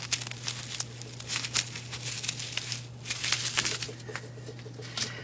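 Plastic packaging being handled, crinkling and rustling in small irregular crackles, over a low steady hum.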